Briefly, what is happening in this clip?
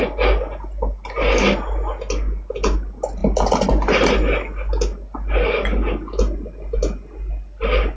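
Computer keyboard typing and mouse clicks, faint and irregular.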